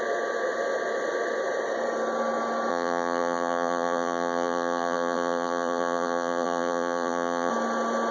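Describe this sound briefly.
Hot-air popcorn popper's fan and heater running steadily, roasting green coffee beans as they approach first crack.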